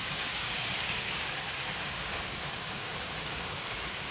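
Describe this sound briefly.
Steady rush of Hunua Falls, a waterfall plunging into its pool.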